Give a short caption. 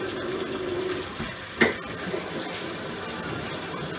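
Kitchen tap running into a sink.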